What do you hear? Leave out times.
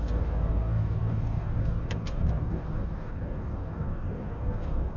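Volvo FH 460 truck's diesel engine and road noise heard inside the cab, running steadily as the truck slows on a winding road.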